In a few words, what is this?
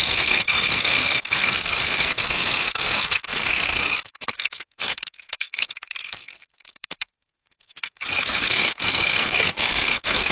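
hand saw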